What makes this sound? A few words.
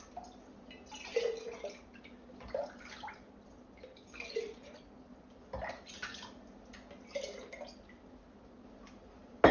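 pouring water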